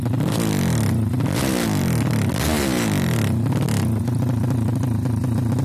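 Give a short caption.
Drag-tuned Yamaha Jupiter MX motorcycle engine, bored out to 325cc, running at a steady idle.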